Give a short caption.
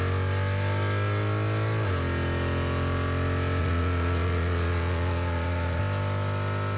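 A 385 cubic-inch small-block Chevrolet V8 in a Fox-body Mustang drag car, heard from inside the cabin. It holds a steady low note.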